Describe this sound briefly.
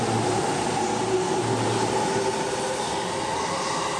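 JR East E233 series 1000 electric train running past the platform: a steady rumble of wheels on rail under the whine of its traction motors, which rises slowly in pitch as it gains speed. The sound slowly fades as the last cars go by.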